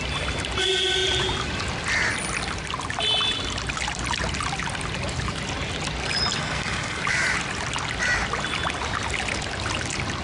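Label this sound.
wind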